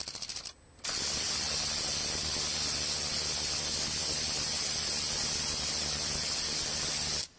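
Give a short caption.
Snap-on cordless power ratchet running, spinning out the intake manifold bolts: a short burst.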